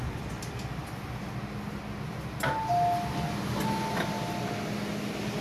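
MTR M-Train standing at the platform with a steady low hum. About halfway through, a sharp clack as the sliding passenger doors open, followed by a two-note falling door chime sounded twice.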